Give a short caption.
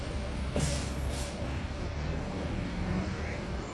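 Street traffic noise: a heavy vehicle's engine rumbling steadily, with several short hisses.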